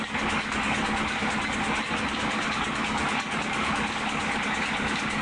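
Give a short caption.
Flour mill running steadily while grain feeds in from its hopper and is ground: a loud, even mechanical drone with a constant low hum.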